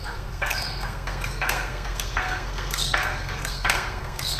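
Hand pump of a hydraulic engine hoist being worked stroke by stroke to lift an aircraft engine. Each stroke gives a short rasp, some with a high metallic ping, about one to two strokes a second.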